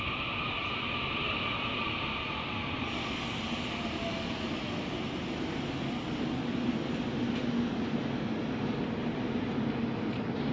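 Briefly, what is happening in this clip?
Electric passenger train rolling into a station platform and slowing to a stop.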